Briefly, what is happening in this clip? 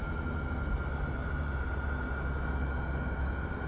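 The motors and propellers of a giant radio-controlled Hughes H-4 'Spruce Goose' model running steadily during a low flyby. They make an even high-pitched whine with a low rumble underneath.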